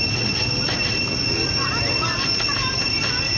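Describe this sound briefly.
A steady high-pitched whine held on one pitch with overtones, over a low rumble.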